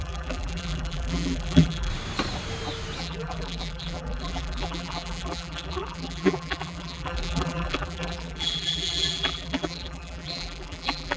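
Chickens clucking and small birds chirping, with a few sharp wooden knocks and taps as cricket bats are handled.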